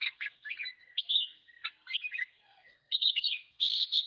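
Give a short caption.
Caged red-whiskered bulbul singing and chattering in short, quick phrases with brief pauses between them.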